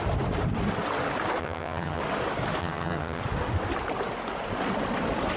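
Small lake waves lapping and splashing against flat rock ledges at the shoreline, with wind buffeting the microphone.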